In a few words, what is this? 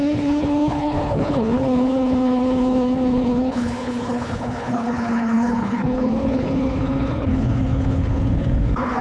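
car engine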